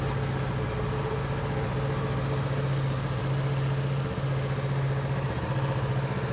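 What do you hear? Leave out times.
Kawasaki Z650 RS's 649 cc parallel-twin engine idling steadily and loudly through its stock exhaust, just after being started.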